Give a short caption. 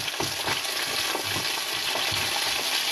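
Sea bream and asparagus frying together in a pan: a steady sizzle with scattered sharp pops.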